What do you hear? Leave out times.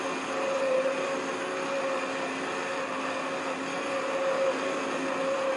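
Philips HR2042 blender's 290 W motor driving the four-blade grinding mill, grinding granulated sugar into a fine powder.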